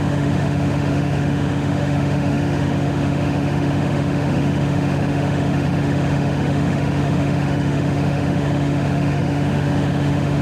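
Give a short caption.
Ultralight aeroplane's engine and propeller running with a steady drone, heard from inside the cockpit.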